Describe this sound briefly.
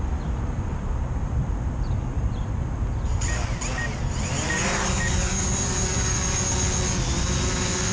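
DJI Mavic Pro quadcopter.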